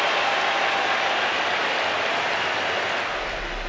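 Stadium crowd noise: a steady wash of many supporters' voices, with no single cheer or chant standing out.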